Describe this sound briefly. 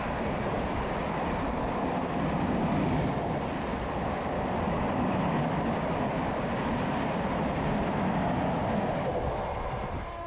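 An express train holds a long multi-tone horn as it approaches at speed.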